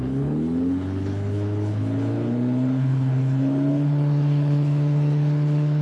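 VW Golf engine and exhaust revved up and held at a steady high rpm for several seconds, then dropping back at the very end, during a stationary exhaust noise test. It measures over the 90 dB the car is permitted: too loud.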